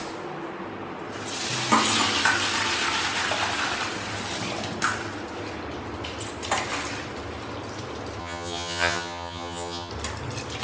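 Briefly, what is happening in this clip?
Water running from a kitchen tap into a steel bowl of red lentils, splashing as the lentils are swirled by hand and rinsed, and as the water is poured off into the sink.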